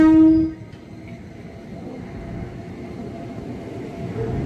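KRL Commuter Line electric train, an ex-JR 205 series, sounding one short horn blast that cuts off under a second in, then running steadily as it pulls out.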